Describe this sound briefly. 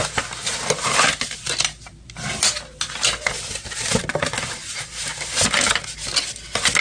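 Cardstock being folded along its score lines and burnished with a bone folder on a glass craft mat. The glass makes it loud: irregular clacks and taps of the folder and paper on the glass.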